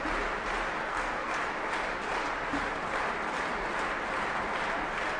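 Concert-hall audience applauding, the clapping falling into a steady rhythm.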